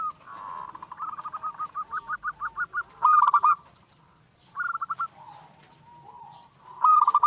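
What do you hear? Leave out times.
Zebra dove (perkutut) cooing.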